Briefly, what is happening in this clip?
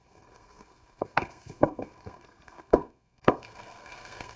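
Potting soil pouring and sliding out of a plastic nursery pot into a planter.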